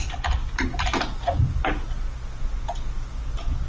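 Typing on a computer keyboard: a few separate, irregular keystroke clicks, most of them in the first two seconds.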